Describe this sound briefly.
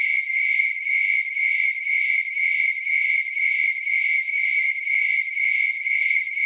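Crickets chirping: one high note repeated in a fast, even rhythm without a break.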